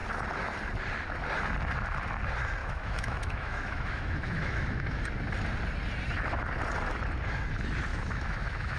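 Steady wind buffeting the microphone, a rushing noise with a heavy low rumble.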